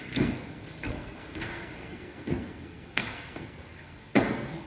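Skateboards in an indoor skatepark: wheels rolling over concrete and ramps, with several sharp board clacks and thuds, the loudest about four and a half seconds in, each echoing through the hall.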